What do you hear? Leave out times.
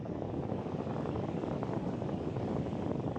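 Diesel engine and hydraulics of a Tata Hitachi 200 Super Plus excavator heard from inside the cab, running loud with a dense mechanical noise.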